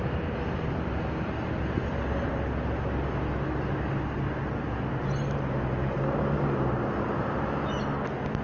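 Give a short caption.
A steady engine drone under a noisy rush, its pitch drifting slightly up and down.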